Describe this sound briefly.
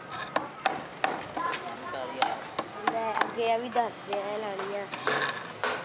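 Hammer striking a wooden box.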